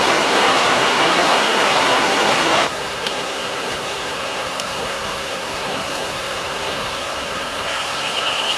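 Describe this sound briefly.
Steady rush of a mountain stream cascading over rocks.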